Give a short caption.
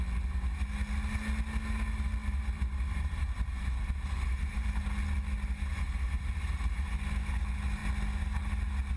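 Street stock race car engine heard from inside the cockpit under a heavy, steady low rumble.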